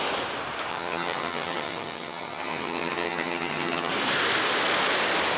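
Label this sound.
sea waves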